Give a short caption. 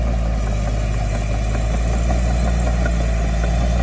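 Komatsu D51P crawler bulldozer's diesel engine running steadily as it pushes earth.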